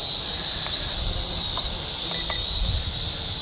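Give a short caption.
ScharkSpark SS40 toy quadcopter hovering a few metres off: a steady high-pitched whine from its small motors and propellers, wavering slightly as it holds position. Under it, a low rumble of wind on the microphone.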